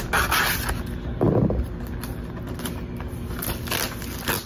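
Hard plastic laptop shell case being handled: scattered clicks and knocks, then a clear plastic bag crinkling near the end.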